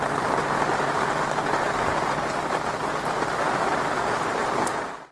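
Torrential rain pouring down onto the water and a moored yacht's deck, a steady dense hiss that stops suddenly near the end.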